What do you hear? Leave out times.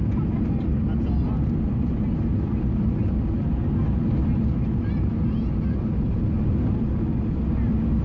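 Airbus A380 on its landing rollout, heard from inside the cabin.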